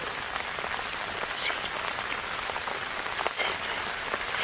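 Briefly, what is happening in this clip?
Steady rain with scattered drops ticking sharply on a surface.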